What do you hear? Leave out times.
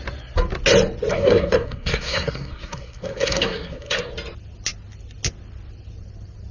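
Thin wooden kindling sticks knocking, clattering and scraping as they are laid one by one into a small steel box wood stove, in irregular knocks.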